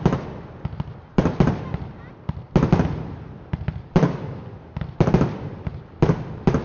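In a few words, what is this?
fireworks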